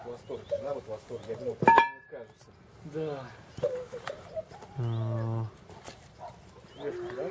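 Wire grilling basket clinking once with a sharp metallic ring about one and a half seconds in, as raw fish fillets are laid on it. Quiet voices talk in the background, and a short, steady, low-pitched call sounds a little after the middle.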